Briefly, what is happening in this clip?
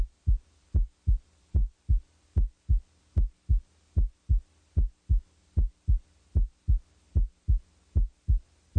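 Heart heard through a stethoscope.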